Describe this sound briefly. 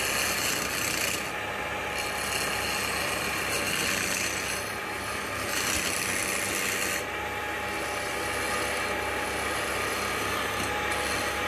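Wooden blank spinning on a wood lathe while a hand-held turning chisel cuts into it: a continuous scraping, rasping cut that swells and eases as the tool moves along the wood, with the lathe running steadily underneath.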